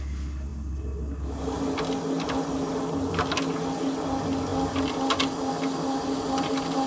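Electric pottery wheel running with a steady motor whine that sets in about one and a half seconds in, while a metal trimming tool scrapes clay from a semi-porcelain teabowl, with scattered scratchy clicks.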